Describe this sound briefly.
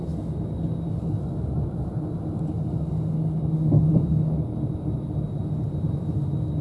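Steady running rumble and hum of an Avanti West Coast Class 390 Pendolino electric train, heard inside the carriage.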